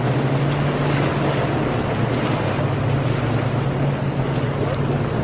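Motorboat running steadily through choppy water: an even engine hum under the wash of spray and wind noise.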